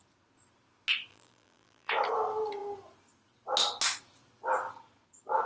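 A plastic tube of curl cream is opened with a sharp click of its cap, then squeezed. It gives several short squelching sputters of air and cream, the two loudest coming about three and a half seconds in.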